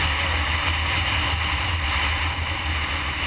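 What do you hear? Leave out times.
Sport motorcycle cruising at highway speed, heard from a camera on the bike: a steady rush of wind over the microphone with the engine running beneath it.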